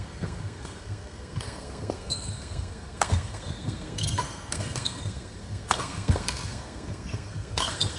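Badminton rally: a string of sharp racket-on-shuttlecock hits, with low thuds of footwork and short shoe squeaks on the court mat.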